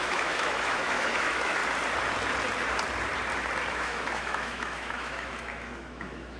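Audience applauding, the clapping steady at first and dying away over the last second or two.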